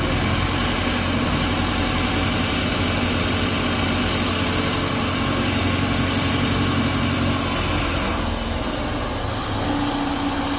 Ferry captains are proud and sad. They
e seamen, but they never set off to new lands. Approximately 2 minutes and 30 seconds from one bank to the other are yet a trip worth taking.
20 July 2010, 15:55